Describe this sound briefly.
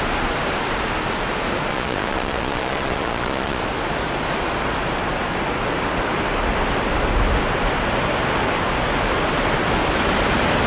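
Steady rush of sea surf washing on the beach.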